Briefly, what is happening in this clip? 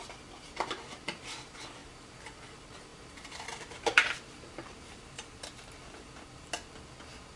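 Scissors cutting a paper pattern sheet.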